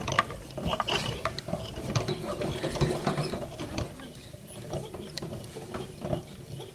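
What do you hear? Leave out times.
Hand-cranked wooden cam toys being turned: wooden cams, followers and axles clicking and knocking in an uneven clatter, with a few sharper knocks.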